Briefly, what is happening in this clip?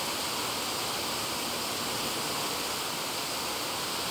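Loud, steady rush of water from a surf-simulator sheet wave: pumped water shooting in a thin, fast sheet up a sloped ride surface, unchanging throughout.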